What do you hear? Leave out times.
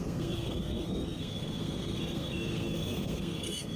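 A motorcycle engine running as it rides slowly through city traffic.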